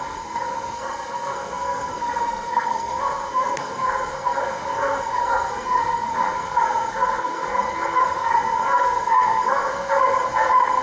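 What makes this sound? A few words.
hunting horn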